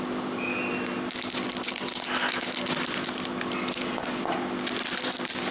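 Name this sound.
card pack wrapper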